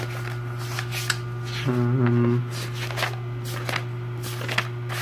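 Pages of a textbook being flipped by hand, a series of quick papery flicks and rustles.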